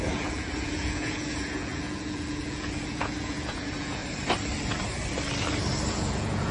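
Toyota Hiace van's 1TR 2.0-litre petrol four-cylinder idling steadily, with a few light clicks over it.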